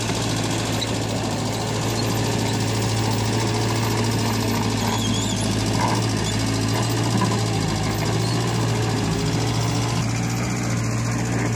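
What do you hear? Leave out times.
Hanix H45A mini excavator's diesel engine running steadily as the machine digs and spreads wet mud, with a strong low hum.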